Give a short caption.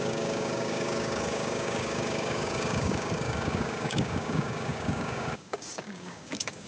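An engine running steadily.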